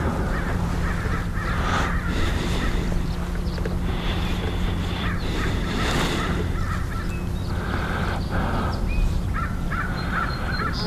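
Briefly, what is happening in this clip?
Scattered outdoor bird calls, crows cawing among them, over a steady low hum.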